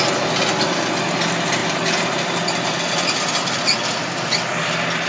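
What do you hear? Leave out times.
Tractor engine running under load while pulling a rotary-tiller ridging, fertilizing and film-laying machine through dry soil, its blades churning the earth.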